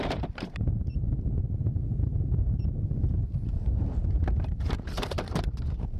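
Wind rumbling on an action camera's microphone, with a few sharp knocks of gear being handled on a plastic kayak.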